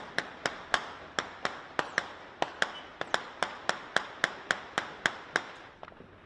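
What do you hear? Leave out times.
Gunfire.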